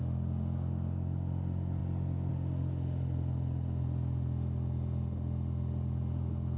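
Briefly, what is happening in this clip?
MGA sports car's four-cylinder engine running under way.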